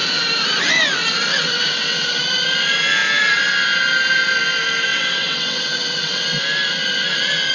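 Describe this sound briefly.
Diatone GT-R90 micro FPV quadcopter's brushless motors and propellers spinning up to a high, multi-tone whine.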